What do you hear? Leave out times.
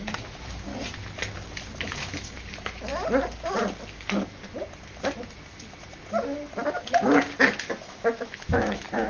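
Five-week-old English springer spaniel puppies whining and yelping in short bent calls as they play, with scattered clicks and rustles of paws scrabbling on tiles and newspaper.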